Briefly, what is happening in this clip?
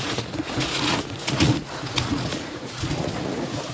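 Footsteps crunching in deep snow with a loaded gear sled dragging behind on a tow line.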